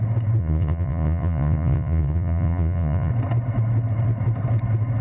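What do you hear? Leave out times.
Loud, steady road rumble of a bicycle ride on wet pavement, heard through a handlebar-mounted GoPro in its housing, with a low steady drone underneath.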